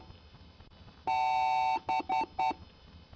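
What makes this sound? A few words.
computer beep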